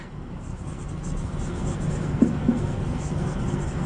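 Marker pen writing on a whiteboard: a run of short, faint scratchy strokes as a word is written, with two light taps about two and a half seconds in.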